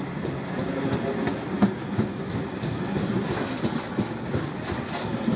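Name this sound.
freight train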